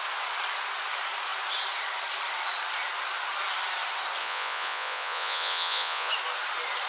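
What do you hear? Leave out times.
A mass of bees buzzing in a steady drone, with a few short high chirps over it.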